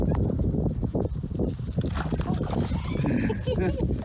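A dog whining at the water's edge, with rustling and footsteps in dry grass.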